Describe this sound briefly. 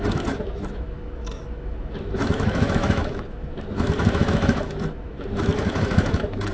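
Domestic sewing machine basting layers of fabric together, stitching in several short runs that stop and start.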